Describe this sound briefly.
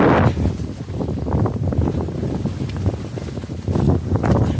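Wind buffeting a handheld 360 camera's microphone as a skier goes downhill, mixed with the hiss and scrape of skis on groomed snow.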